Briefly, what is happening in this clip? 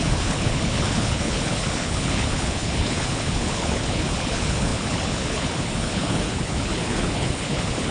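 Waterfall water rushing through a narrow rock chute and pouring over the brink of Basaseachi Falls, a steady, even rush.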